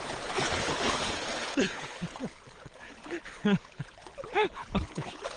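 Splashing water as a person runs and wades into a lake, then close, gurgling slosh and splashes of water around a camera at the surface while he swims with arm strokes.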